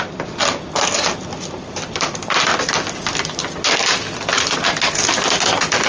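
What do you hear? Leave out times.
Clear plastic snack pouches of cheese puffs crinkling and crackling as they are handled and pulled open, in irregular clusters of sharp crackles with short lulls.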